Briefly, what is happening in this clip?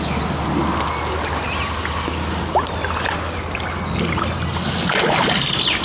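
Hooked carp splashing at the surface of the pond as it is played on the rod.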